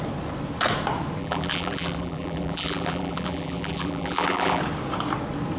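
Kittens playing at a plastic ring-shaped track toy on a hardwood floor: irregular clicks and clatters of plastic and paws, the loudest about four and a half seconds in.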